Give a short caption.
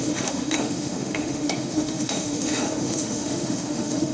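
Diced onions frying in hot oil in a nonstick pot, sizzling steadily while a wooden spatula stirs and scrapes them.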